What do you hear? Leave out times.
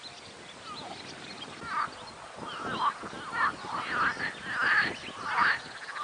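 Frogs calling from a pond.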